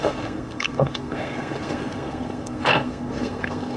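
Light clicks and knocks of a model aircraft engine and its mount being handled against the airframe while it is fitted, with one louder sharp clack about three seconds in.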